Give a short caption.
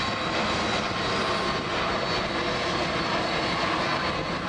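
Four jet engines of a Boeing 747 freighter running as it taxis slowly along the runway: a loud, steady jet roar with thin high whines held over it.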